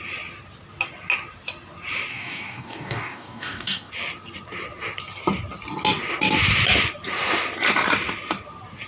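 Clicks, knocks and scrapes from a metal industrial ceiling fan as it is handled and tilted on a tiled floor and its canopy is lifted up the downrod. A louder rough scrape lasts about half a second around six and a half seconds in.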